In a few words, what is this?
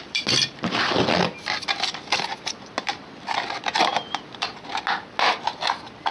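scissors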